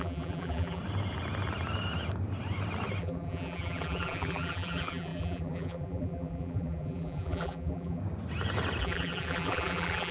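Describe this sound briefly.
Whine of the Absima CR-18 Pro Hunter 1/18-scale RC crawler's electric motor and gearbox, coming in stop-start throttle bursts as it climbs over rock.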